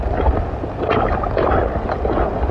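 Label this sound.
footsteps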